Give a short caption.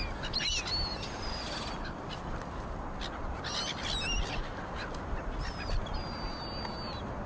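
Wind blowing over perforated horticultural fleece laid on a field, a steady rustling hiss as the cloth ripples.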